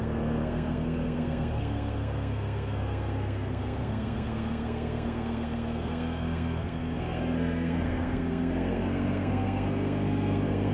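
Can-Am XMR 1000 ATV's V-twin engine running steadily at road speed. It eases slightly about seven seconds in, then rises in pitch as it accelerates near the end.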